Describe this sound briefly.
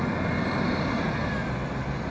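2002 Gillig Phantom transit bus with a Cummins ISM engine pulling away, its exhaust note covered by the steady rush of its rooftop air-conditioning, with a thin high whine on top.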